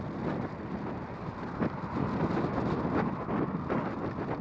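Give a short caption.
Wind buffeting the microphone of a rider on a moving electric scooter: a loud, gusting rumble that swells and dips throughout.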